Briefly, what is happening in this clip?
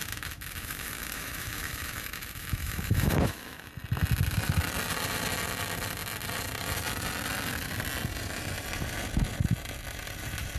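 MIG/MAG welding arc from a Migomat 3000T welder crackling and hissing steadily as a weld bead is laid on steel plate.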